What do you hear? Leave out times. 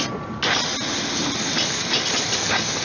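Aerosol cleaner spraying in hissing bursts onto an oily mower engine.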